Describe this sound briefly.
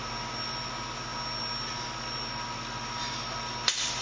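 Öhlins inverted fork tube knocking against the triple-tree clamps as it is slid and rotated up through them: a few faint ticks.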